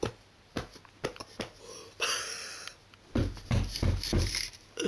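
Handling noise on a handheld recording device: a run of sharp clicks and taps about half a second apart, a breathy rush of air, then a burst of heavy bumps on the microphone as the device is moved, and a few more clicks near the end.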